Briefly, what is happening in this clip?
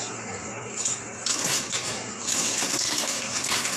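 Crawfish poured from a metal colander into a pot of boiling water: the shells rattle and clatter against the metal and drop into the water, over the steady bubbling of the boil.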